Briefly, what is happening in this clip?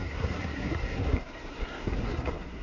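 Electric go-kart with dual 48-volt, 1000-watt motors driving under power.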